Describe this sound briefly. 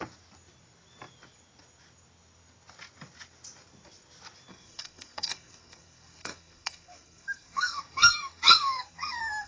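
Young Catahoula bulldog puppies whimpering and yelping.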